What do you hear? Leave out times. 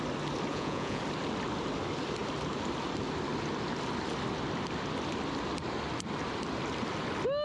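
Rushing water of a fast, shallow river riffle, steady and close.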